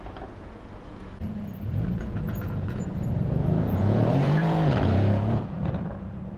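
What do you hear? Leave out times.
Several Mercedes-AMG cars accelerating hard one after another, each engine revving up and shifting up through the gears.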